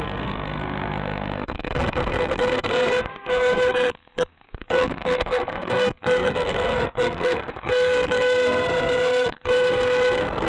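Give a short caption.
Audio carried on an FPV racing quadcopter's video feed: a steady electrical buzz of several fixed tones over hiss while the quad sits on the ground.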